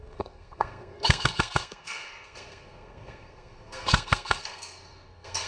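Airsoft guns firing in three short rapid bursts of a few shots each: about a second in, around four seconds in, and near the end.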